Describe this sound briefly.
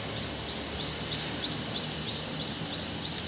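Steady outdoor background noise.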